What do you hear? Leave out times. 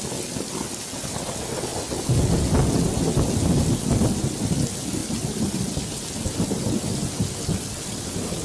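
Heavy rain falling steadily.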